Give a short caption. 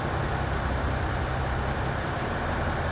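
A steady machine drone with a low hum underneath, unchanging throughout.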